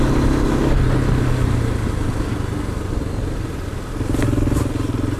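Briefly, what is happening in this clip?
KTM Adventure motorcycle engine and wind rush heard from the rider's seat.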